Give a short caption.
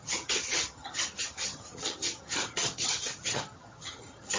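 A deck of playing cards being shuffled by hand.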